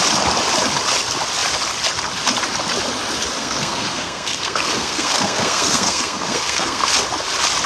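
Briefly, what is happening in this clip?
Small Gulf of Mexico waves lapping in the shallows at the shoreline, a steady wash of noise, with wind on the microphone.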